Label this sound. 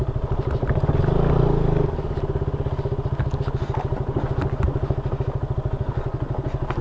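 motorcycle engine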